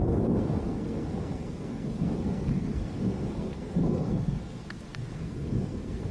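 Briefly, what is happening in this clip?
Thunder rumbling.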